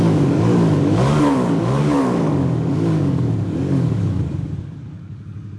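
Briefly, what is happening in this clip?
Harley-Davidson Sportster S's 1250 cc V-twin, breathing through a full aftermarket dual-exit exhaust, revved again and again with a deep bass note, its pitch rising and falling in quick blips.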